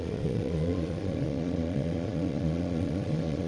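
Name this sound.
electric motor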